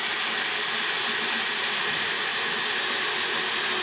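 Ryobi cordless drill running steadily with a long black oxide bit, boring a deep hole through the steel side of a shipping container. The motor holds one even speed throughout.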